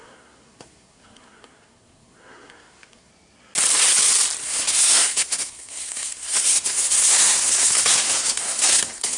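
Boots crunching fast through snow, dry leaves and twiggy brush, starting suddenly about three and a half seconds in: a loud, dense crackle full of sharp snaps.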